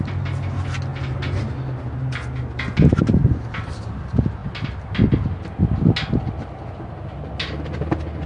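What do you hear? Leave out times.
Scattered clicks and knocks with a few dull thumps as someone moves about inside and around a large SUV, handling its seats, doors and tailgate.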